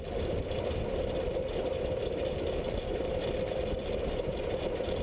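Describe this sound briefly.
Class 33 2-10-0 steam locomotive running along the line, heard from beside its body: a loud, steady rush of running gear, wheels on rail and wind.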